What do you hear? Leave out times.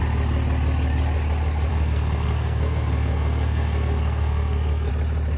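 Diesel pickup truck engine idling steadily, a low even rumble.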